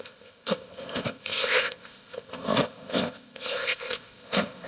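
Craft knife scoring and cutting through a thin clear plastic Pringles can lid on a wooden cutting board: a series of short scraping strokes with a couple of sharp clicks near the start, as the flat centre of the lid starts to come free.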